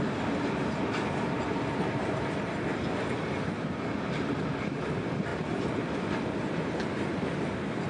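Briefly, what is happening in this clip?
Freight wagons of a long train rolling past: a steady rumble of steel wheels on rail, with scattered clicks of the wheels over the rail joints.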